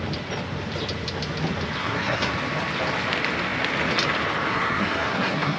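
Open-sided shuttle cart driving along a road: steady tyre and road noise with many small rattles and clicks from the cart's body and seats, and a faint high whine joining about halfway.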